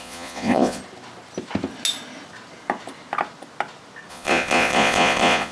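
Small hand tools handled on a rubber workbench mat: scattered clicks and knocks, then a run of five quick, sharp taps near the end.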